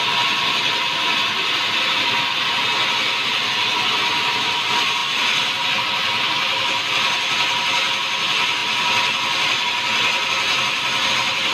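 Sawmill band saw running and cutting lengthwise through a log: a loud, steady noise with a steady high whine.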